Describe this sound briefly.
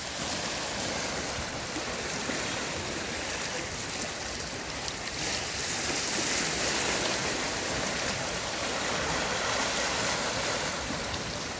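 Small sea waves washing and lapping against a concrete seawall and breakwater blocks.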